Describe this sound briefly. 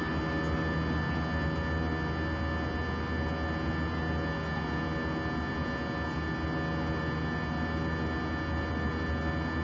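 Steady drone of an airliner in flight heard inside the cabin: engine and air noise, a low rumble with several steady tones above it, unchanging throughout.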